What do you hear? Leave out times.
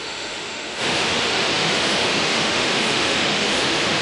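A waterfall rushing.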